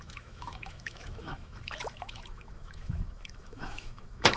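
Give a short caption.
Hooked golden perch (yellowbelly) splashing at the surface beside a small boat's hull as it is landed by hand, with small splashes and drips throughout. Two louder splashes come later on.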